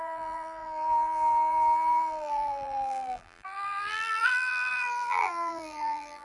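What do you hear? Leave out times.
Domestic cat caterwauling at another cat in a face-off: two long, drawn-out yowls.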